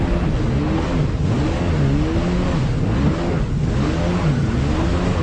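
Jet ski engine running at speed, its pitch rising and falling again and again over a steady rush of noise.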